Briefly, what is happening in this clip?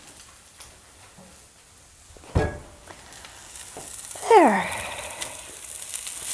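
Sausage patties sizzling in a cast-iron skillet on a wood cook stove, with a metal spatula clicking and scraping against the pan as they are moved and turned.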